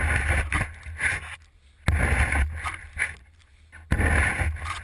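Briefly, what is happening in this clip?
Plastic snow-pusher shovel being shoved along snowy pavement.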